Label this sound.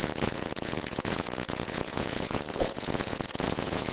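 MIG welder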